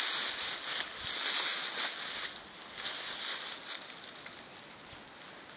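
Small taiga creek running over a shallow riffle: a steady watery hiss, louder for the first couple of seconds and then quieter.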